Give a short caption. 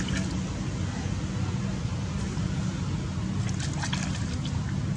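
Water scooped and poured by hand over a baby macaque, trickling and splashing back into a plastic basin in small irregular splashes, over a steady low rumble.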